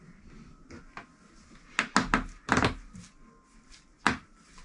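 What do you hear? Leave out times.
A paintbrush being dipped and wiped in a paint tin and worked over wooden locker boards, giving irregular short knocks and scrapes.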